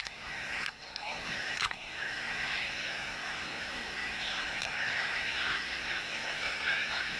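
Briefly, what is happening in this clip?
Pool water sloshing and lapping against a GoPro held at the waterline.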